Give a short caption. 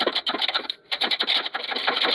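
Manually pumped hydraulic shop press working, a fast, even run of mechanical clicking as the ram is driven down onto a control arm to press out its old bushing.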